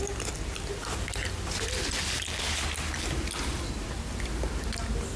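A young child chewing a pambazo, the guajillo-soaked fried bread roll, with faint crackly clicks as she eats and picks at the bread by hand.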